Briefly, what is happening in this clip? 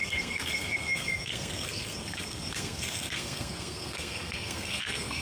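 Insects chirping in a steady, high, evenly pulsing rhythm.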